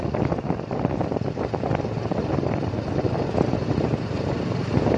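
Engine of an open passenger cart running steadily as it rides along, with wind noise on the microphone.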